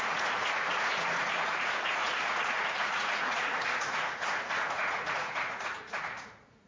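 Audience applauding, a dense steady clapping that dies away about six and a half seconds in.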